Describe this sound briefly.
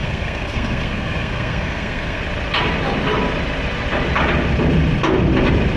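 Sharp metal clanks and knocks from the steel loading ramp of a pickup-mounted cattle-catcher body as it is handled and closed.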